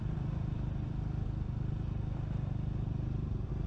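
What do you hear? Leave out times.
Motorcycle engine running steadily under way, its note swelling a little now and then, over a low rumble.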